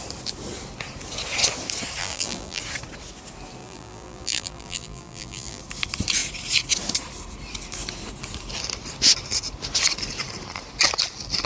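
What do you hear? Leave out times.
Hands handling a Kinder Joy egg's plastic and wrapper.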